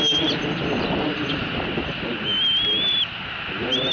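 Bald eaglet calls: thin, high whistles, one at the start and a longer, slightly wavering one about two and a half seconds in, while the eaglets are being fed.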